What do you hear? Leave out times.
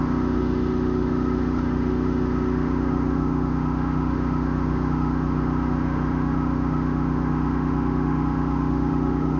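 Gas-engine pressure washer running steadily at one constant speed, not spraying.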